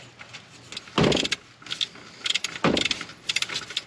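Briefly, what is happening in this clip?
Clinks, scrapes and knocks of hand tools and a plastic oil filter housing being fitted to an engine block under a car.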